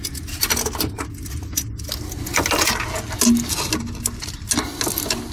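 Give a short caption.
Irregular metallic clicks and clinks of hand tools and bolts as the mounting bolts of a new OMC stringer tilt motor are tightened, over a steady low rumble.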